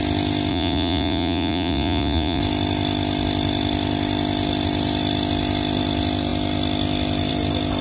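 An engine running steadily at an even speed, a constant hum of several tones with a high hiss over it.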